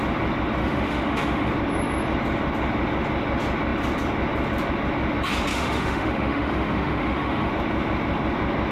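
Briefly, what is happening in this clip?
Mercedes-Benz OM 936 G turbocharged natural-gas engine and its cooling fan running steadily, heard loud inside the rear of the Conecto NGT bus, with a pulsing low hum.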